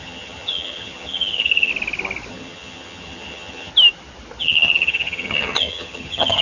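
A bird calling three times, each call a short high note dropping sharply, then a longer trill sliding slowly down in pitch. A few soft clicks and rustles come in the second half.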